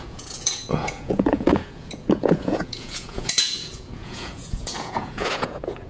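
Hand tools and small hard objects clinking and clattering as they are picked through, an irregular run of clicks, knocks and short rattles with one sharper knock about one and a half seconds in.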